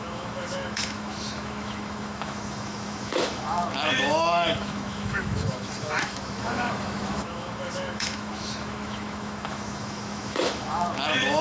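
Two sharp pops of a pitched baseball smacking into the catcher's mitt, about seven seconds apart, each followed by a short shouted call. A steady low hum runs underneath.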